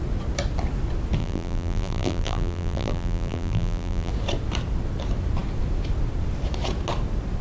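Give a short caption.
A deck of fortune-telling cards being handled.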